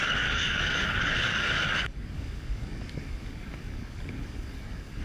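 Strong wind buffeting the microphone, a loud rushing noise with a low rumble, that cuts off suddenly about two seconds in, leaving a much quieter low wind rumble.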